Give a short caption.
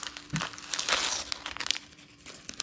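Blue painter's masking tape being peeled off a vinyl dash pad and crumpled up in the hand.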